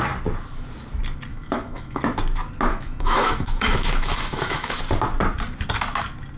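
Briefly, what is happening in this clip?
Trading-card packaging being opened and handled.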